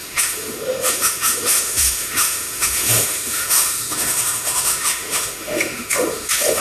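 Pen nib scratching on paper in quick short strokes and dabs as an ink drawing is made, faint, with one sharper tap near the end.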